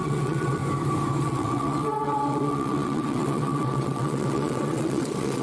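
Indonesian KAI diesel-electric locomotives hauling a passenger train past close by, engines running loud with a steady rumble and rattle from the train. A long, high horn note is held over it and fades out about four and a half seconds in.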